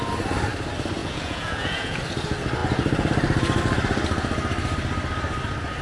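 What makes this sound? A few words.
motorbike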